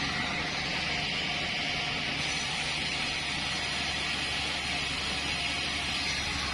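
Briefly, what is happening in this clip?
A 36-inch band sawmill running steadily, a continuous even mechanical hum and hiss from its motor and band blade.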